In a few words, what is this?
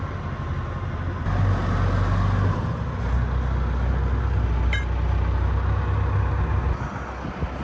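tractor engine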